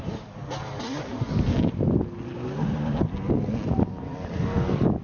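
Motocross bike engines revving hard, the pitch climbing and dropping again and again as the riders open and close the throttle.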